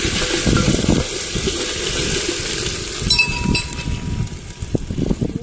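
Crushed garlic and green-chilli masala sizzling in hot oil with fried onions in a clay pot, stirred with a wooden stick that knocks and scrapes against the pot. The sizzle thins out a little after halfway.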